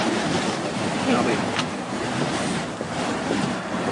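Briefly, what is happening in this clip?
Burning monkey-fist fire poi whooshing as they are swung around on their chains, a continuous rushing noise that swells and fades slightly.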